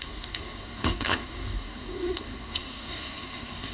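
A snap-off utility knife blade cutting into a bar of soap, making crisp clicks: a few light ticks at first, then two sharp, louder cracks close together about a second in, and one faint tick near three seconds.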